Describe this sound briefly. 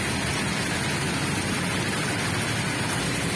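Heavy rain falling steadily on the road and pavement, with traffic running through it. Two short beeps.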